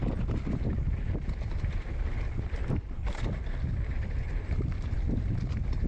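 Wind buffeting the microphone of a camera riding along on a mountain bike, a steady low rumble with frequent short knocks and rattles from the bike on rough trail.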